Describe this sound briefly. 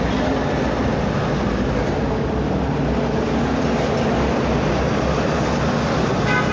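Steady background traffic noise: a continuous low rumble and hiss with no single event standing out.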